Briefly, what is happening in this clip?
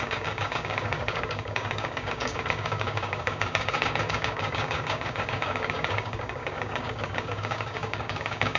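Wooden treadle spinning wheel running steadily as wool is spun into yarn: a continuous mechanical whir with dense, rapid ticking.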